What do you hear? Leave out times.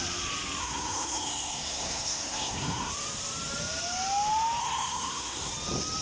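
Emergency vehicle sirens wailing in slow rising and falling sweeps, two of them overlapping out of step, over a steady hiss.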